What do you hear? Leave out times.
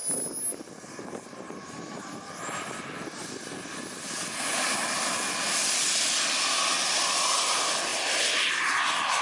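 Radio-controlled model jet's engine whining steadily.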